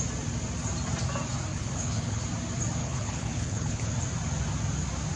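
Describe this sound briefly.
Steady outdoor background noise: a constant low rumble with a steady high-pitched hiss on top and a few faint ticks.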